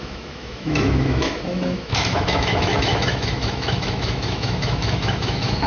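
PROSEW PS-1933B industrial walking foot sewing machine, driven by its stepping motors, sewing a programmed stitch pattern: a fast, even ticking of stitches over the motor's hum from about one and a half seconds in, stopping near the end as the program finishes.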